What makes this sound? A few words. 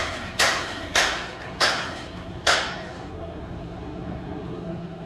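BB gun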